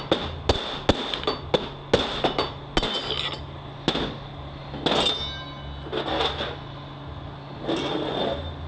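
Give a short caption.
Hammer blows on a bushing driver, forcing a tight bushing into a 6L80E transmission hub.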